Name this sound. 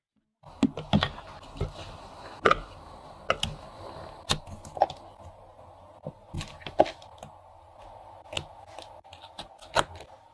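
plastic cups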